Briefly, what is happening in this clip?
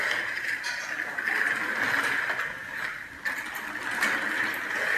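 Plastic baby-walker wheels rolling and rattling across a tiled floor, a steady rumbling noise that swells and fades as the walker moves, with scattered small clicks.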